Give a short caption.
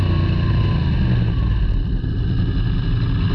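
2018 Yamaha R1's crossplane inline-four through a Spark full exhaust system, heard onboard at track speed: the engine note climbs and drops with gear changes several times.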